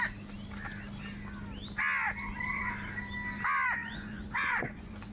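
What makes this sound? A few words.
crow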